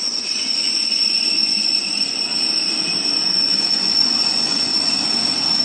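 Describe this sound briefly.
Rhaetian Railway Ge 6/6 II electric locomotive and its passenger coaches passing close by. It grows louder on the approach and its motor hum falls in pitch as it goes past, while the wheels give a steady high squeal on the curve.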